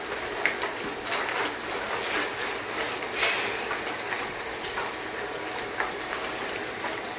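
Several young puppies lapping and smacking at soft food in a shallow dish: a faint, busy patter of small wet clicks.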